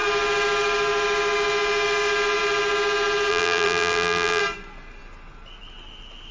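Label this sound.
car horn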